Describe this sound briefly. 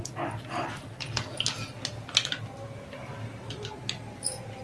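Hands patting and tapping vada batter on a plastic milk-packet sheet, with light crinkles and clicks.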